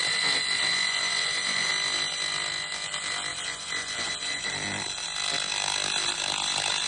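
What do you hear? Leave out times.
Handheld continuous-wave laser cleaner (2000 W) stripping paint and rust from a steel rudder: a steady high-pitched whine over a constant hiss and fine crackle as the beam burns off the coating.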